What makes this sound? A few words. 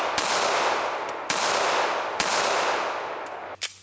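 pistol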